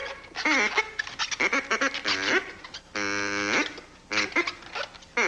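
Latex modelling balloons squeaking as they are twisted into a balloon figure: a run of rubbery squeaks and crackles, with a long held squeal about halfway through and a squeal that dips and rises again near the end.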